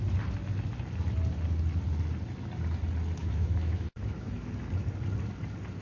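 Gas stove burner running under a pan of simmering vegetable noodle soup: a steady low rumble with a hiss over it. The sound drops out for an instant about four seconds in.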